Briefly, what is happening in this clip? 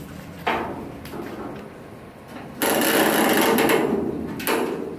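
Ratchet tie-down strap being worked.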